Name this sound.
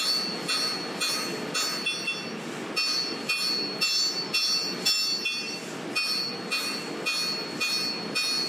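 hammer on anvil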